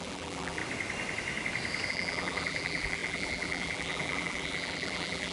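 An insect trilling faintly: a rapid, even pulsed trill that starts about half a second in and keeps going, with a fainter higher call over it twice.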